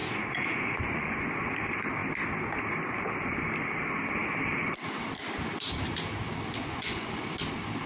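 Chicken pieces in a thick yoghurt and spice marinade being stirred in a glass bowl, with scattered light clicks of the spoon against the glass over a steady background hiss.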